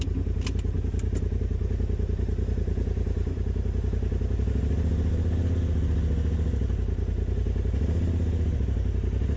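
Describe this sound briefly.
Polaris RZR Turbo S's turbocharged twin-cylinder engine running steadily.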